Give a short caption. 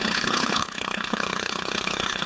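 Several riding lawn mower engines running together, the nearest one loud and close. The engine sound changes suddenly a few times.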